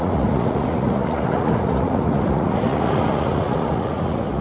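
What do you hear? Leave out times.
Steady low rumble of a small general cargo ship passing, its engine and bow wave, under wind buffeting the microphone.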